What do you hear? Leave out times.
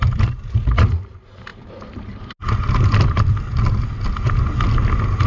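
A mountain bike being ridden at speed, with wind rushing over the camera microphone and the bike rattling and knocking over rough ground.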